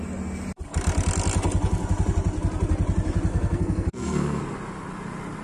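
A small motorcycle engine running with a fast, even chugging pulse for about three seconds, cutting in and out abruptly.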